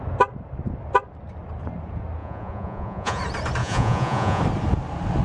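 Two short horn chirps as the remote start is triggered. About three seconds in, the 2011 Jeep Grand Cherokee's 5.7-litre HEMI V8 cranks and fires, flaring up loud on start-up before easing back toward idle.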